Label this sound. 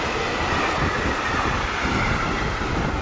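freight train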